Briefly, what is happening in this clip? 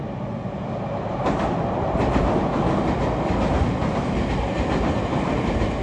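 A Tobu limited express train passing through the station without stopping.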